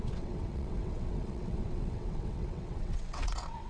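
Steady low road and tyre rumble inside the cabin of a moving Tesla Model 3 Performance.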